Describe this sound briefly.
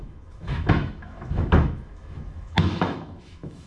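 A run of hard knocks and clunks, about eight at uneven spacing.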